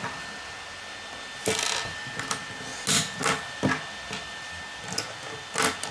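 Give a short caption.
Plastic K'Nex rods and connectors clicking into place and clacking against a wooden tabletop: a dozen or so sharp, irregular clicks, with a faint steady high hum underneath.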